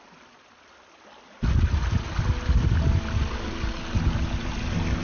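Small mountain stream spilling over rock into a pool. A faint hiss at first, then about one and a half seconds in the sound jumps suddenly to loud rushing, splashing water.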